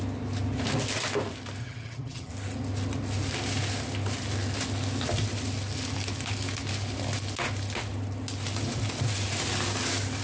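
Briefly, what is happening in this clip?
Bubble-wrap packaging rustling and crinkling as it is handled and pulled off, with a few sharp knocks, over a steady low hum.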